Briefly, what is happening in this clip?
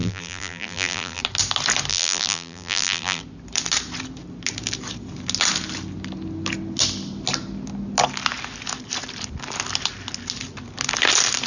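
Clear slime with pom-poms being stretched, squeezed and pressed by hands: a string of irregular sticky pops and crackles, some coming in quick clusters.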